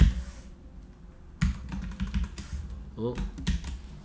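Computer keyboard keystrokes: a handful of separate key presses spread over a few seconds, typing a short correction into a line of text.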